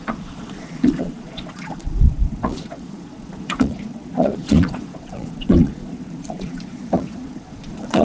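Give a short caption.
Small waves slapping and lapping against the hull of a small fishing boat.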